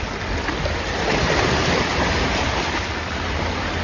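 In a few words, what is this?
ocean waves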